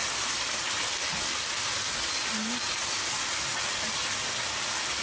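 Squid rings and sliced onion sizzling steadily in hot olive oil in a frying pan, an even hiss with a few faint ticks.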